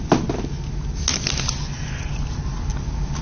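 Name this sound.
action figures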